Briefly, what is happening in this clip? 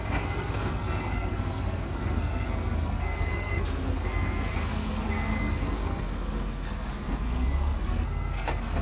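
Heavy diesel construction machinery running at a worksite, with a reversing alarm beeping in a steady on-off rhythm throughout.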